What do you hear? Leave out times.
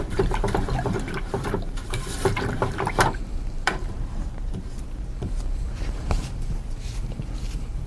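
A paintbrush being swished and rinsed in a container of cleaning liquid.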